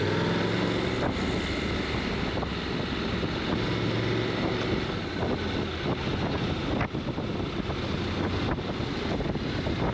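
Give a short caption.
Honda NC750X DCT's parallel-twin engine running as the motorcycle is ridden, under a steady rush of wind and road noise.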